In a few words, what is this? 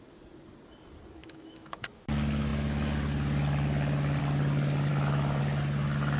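engine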